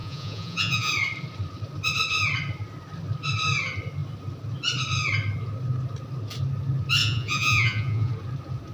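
A bird calling over and over: about seven short calls, each falling in pitch, roughly one every second and a half. A steady low hum runs beneath them.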